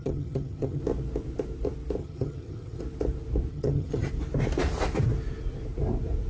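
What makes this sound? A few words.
leather rubbing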